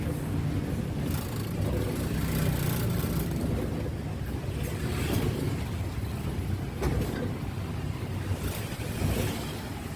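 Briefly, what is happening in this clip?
Steady low engine and road rumble from riding an open tuk-tuk through street traffic, with motorbikes and cars around.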